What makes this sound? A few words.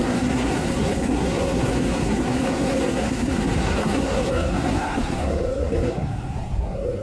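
train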